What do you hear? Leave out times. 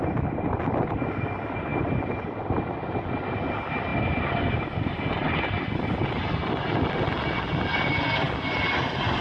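Boeing 737 airliner climbing out after takeoff and passing overhead.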